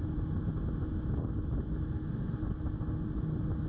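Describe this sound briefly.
Bass boat's Mercury outboard motor running steadily at speed, with the rush of wind and water from the hull running flat out.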